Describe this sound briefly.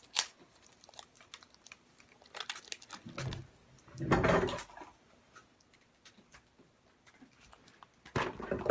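Thin plastic shrink wrap crinkling and tearing as it is peeled by hand off packs of playing cards, in irregular bursts with short quiet gaps.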